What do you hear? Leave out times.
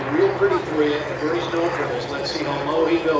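Propeller warbird's piston engine droning steadily as it flies a display.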